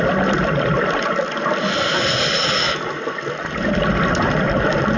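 Scuba diver's regulator breathing, heard underwater: exhaled bubbles gurgling, a sharp hiss of inhalation through the regulator about two seconds in that cuts off suddenly about a second later, then bubbling of the next exhalation from about four seconds.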